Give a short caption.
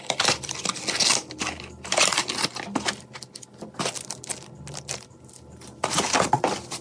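Unboxing handling sounds: packaging rustling and crinkling as plastic wrap and a cardboard box are handled, in irregular bursts with occasional sharp knocks.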